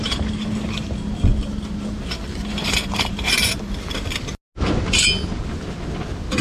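Stainless-steel lantern warmer being slid out of its cloth pouch, with rustling and light metal clinks. About halfway through it is fitted onto a camp gas stove's pot supports, with a few more metal clinks.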